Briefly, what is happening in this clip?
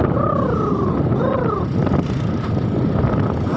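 Wind buffeting a phone microphone over street traffic noise.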